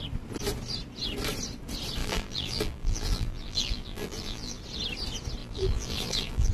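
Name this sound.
birds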